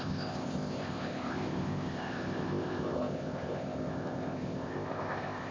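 F-16 fighter jet's engine heard in a low display pass: a steady, loud rush of jet noise, with a faint high whine that slides down in pitch over a couple of seconds.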